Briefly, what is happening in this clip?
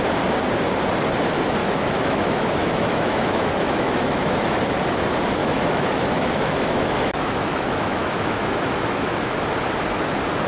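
Steady rush of flowing mountain-river water, an even hiss with no other distinct sounds.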